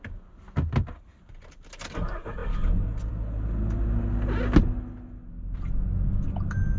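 A car's engine running steadily, with a few sharp knocks in the first second.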